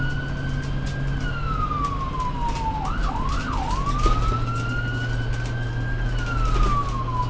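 A siren wailing. Its pitch climbs and sinks slowly, with two quick yelps about two and a half seconds in. A low steady hum and a light crackle run underneath.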